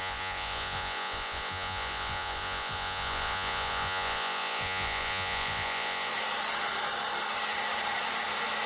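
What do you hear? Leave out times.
Hot air popcorn popper running: its fan blowing a steady rush of hot air with a constant hum, while a load of green coffee beans tumbles in the roasting chamber.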